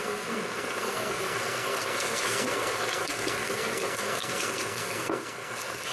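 Noodle soup base (mentsuyu) poured from a bottle into a pot of beef and onions: a steady trickle of liquid with faint ticks, and one sharp knock about four and a half seconds in.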